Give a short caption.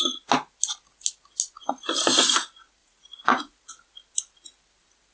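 Small plastic parts of a cordless screwdriver's switch housing handled and pressed together by hand: a scatter of sharp plastic clicks and taps.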